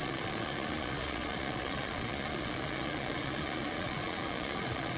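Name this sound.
jet engine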